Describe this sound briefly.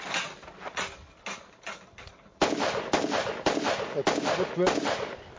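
Semi-automatic AR-style rifle firing.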